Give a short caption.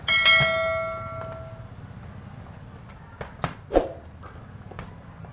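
A couple of quick clicks.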